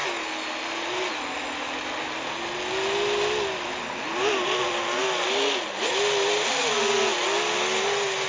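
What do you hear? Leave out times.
FPV quadcopter's electric motors and propellers whining, heard from the onboard camera.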